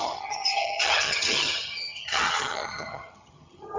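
Badminton doubles rally: racket strings hitting the shuttlecock several times, about a second apart, with footsteps and shoe squeaks on the court mat.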